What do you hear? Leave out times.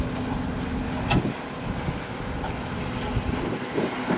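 Volvo EC380E L tracked excavator's diesel engine and hydraulics running steadily with a held hum as the bucket swings.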